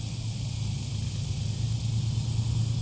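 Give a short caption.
Steady, high-pitched drone of insects calling in the trees, with a low, steady rumble underneath.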